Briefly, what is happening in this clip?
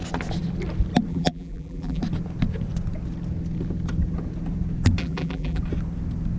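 Boat motor running with a steady hum, while a hooked bass splashes at the surface. Sharp knocks and splashes come now and then as the fish is fought and landed at the boat's bow.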